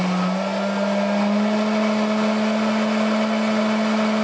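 Internal motor of a Xiaomi Townew T1C self-sealing smart trash can running its power-on cycle, a steady hum whose pitch steps up slightly about half a second in. It runs on the newly fitted 12 V SLA battery alone, a sign that the can now works without the charger.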